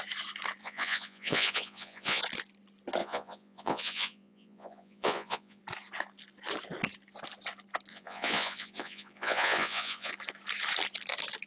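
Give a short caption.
Foil trading-card pack wrappers crinkling and tearing as they are handled and opened, with irregular clicks and taps of cards and wooden card stands, over a steady low hum.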